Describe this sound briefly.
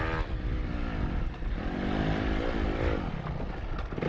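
Dirt bike engine revving up and easing off again and again as the bike is ridden hard along a rough trail, heard close with rumbling wind noise.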